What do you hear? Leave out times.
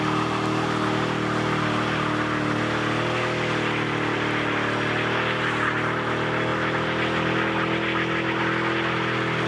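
Fox-body Ford Mustang doing a long burnout: the engine is held at high revs while the rear tire spins and smokes against the road.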